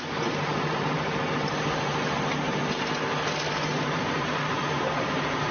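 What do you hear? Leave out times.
Sawmill machinery and a powered roller conveyor running.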